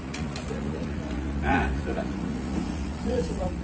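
Brief, quiet voices over a steady low rumble in the room.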